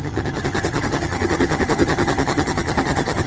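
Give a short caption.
Colouring pencil shading back and forth on drawing-pad paper: a continuous run of quick scratchy strokes with a few brief pauses. A steady low hum sits underneath.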